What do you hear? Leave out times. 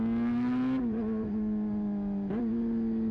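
Yamaha YZF-R6 inline-four engine through an SC-Project aftermarket exhaust, under way. The revs climb and drop with several quick upshifts.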